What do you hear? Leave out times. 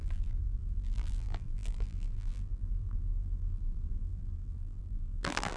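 A low drone with scattered crackles.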